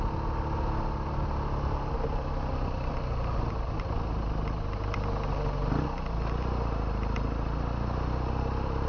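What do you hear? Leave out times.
BMW motorcycle engine running under way at low, steady road speed, its pitch rising and falling gently with the throttle.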